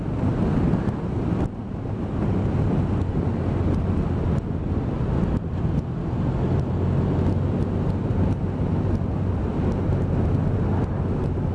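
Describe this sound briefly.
Wind rushing over the microphone at road speed, over the steady running of a Honda VFR1200F's V4 engine.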